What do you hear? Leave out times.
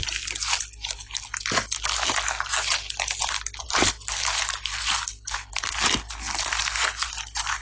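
Hands squeezing, kneading and poking a big mound of fluffy slime, giving dense runs of sticky crackles and pops. The crackling comes in uneven spells.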